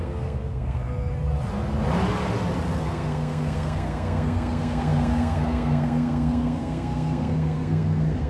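Bigfoot monster truck's engine revving hard, then running at a steady, sustained note.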